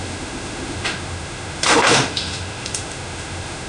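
A few faint, sharp clicks of a plastic hair clip being handled and fastened while sectioning hair, over quiet room tone.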